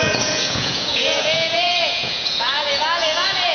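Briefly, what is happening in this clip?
Basketball game in an indoor sports hall: a basketball bouncing on the court amid the continual voices of players and spectators, echoing in the large hall.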